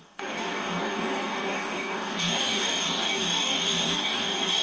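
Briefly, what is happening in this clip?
A click.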